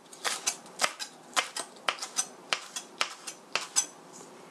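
Chef's knife slicing a green onion diagonally on a plastic cutting board: a sharp knock of the blade against the board about twice a second, stopping about four seconds in.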